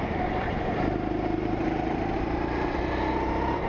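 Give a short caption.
Loud go-kart engine heard close up from a camera mounted on the kart, its pitch rising and falling again and again as the driver accelerates out of corners and lifts off into them, over a rough rumble from the kart.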